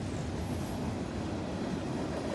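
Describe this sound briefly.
Freight train's tank cars and covered coil steel cars rolling past close by: a steady rumble of steel wheels on rail with a clickety-clack over the rail joints. Brief high-pitched wheel squeals cut in a few times.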